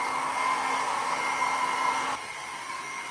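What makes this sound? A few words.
hair dryer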